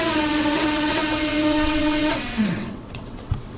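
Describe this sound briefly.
A single Racerstar 2205 2300KV brushless drone motor spinning in the Betaflight motor test.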